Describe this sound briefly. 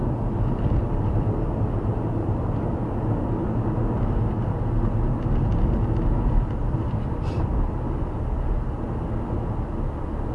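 Steady engine and tyre rumble heard inside a car driving on a highway, picking up speed as it overtakes a truck.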